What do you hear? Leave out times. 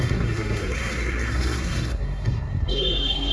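Steady low road and engine rumble heard from inside a moving car in city traffic.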